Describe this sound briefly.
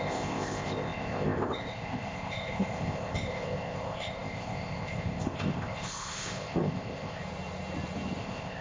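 Lead diesel locomotives of a CSX freight train rumbling steadily past at low speed, their engines droning with a low hum, with several short hisses of noise along the way.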